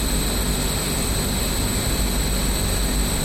Maribor, Vodnikova trg, marketplace - ventilation drone
Maribor, Vodnikov, below market place, ensemble of 6 ventilators humming, then slowly fading out.
(SD702 + DPA4060)
Maribor, Slovenia, 31 July 2012